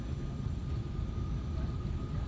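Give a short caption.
New York City subway J train running over the Williamsburg Bridge, heard from inside the car: a steady, loud low rumble of wheels on rail, with a thin high whine that fades in and out and an occasional faint click.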